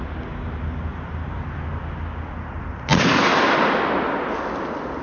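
A single-shot .44 rifle fires once, about three seconds in. The sharp crack is followed by an echoing report that fades away over about two seconds.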